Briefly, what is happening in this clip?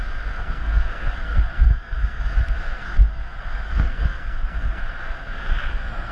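Wind buffeting the microphone of an action camera worn by a skier on a downhill run, with a steady hiss of skis sliding over groomed snow.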